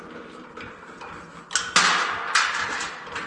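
Screwdriver working a screw out of a shop fan's metal housing: a run of irregular small clicks and scrapes of metal on metal, loudest about one and a half seconds in.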